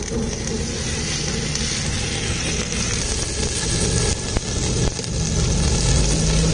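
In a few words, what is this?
sizzling meat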